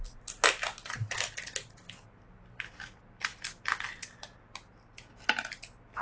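Small plastic parts bag crinkling and rustling in the hands as it is opened and its contents shaken out, a run of irregular crackles, busiest in the first two seconds.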